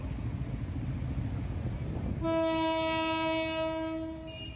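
Locomotive horn sounding one long, steady blast of about two seconds, starting about halfway through, over a constant low rumble of traffic. Just before the end a higher-pitched horn begins.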